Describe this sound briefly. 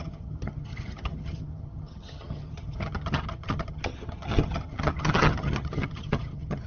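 Irregular knocks, clacks and rattles of plastic and metal engine-bay parts being handled and shifted by hand, over a faint steady low hum.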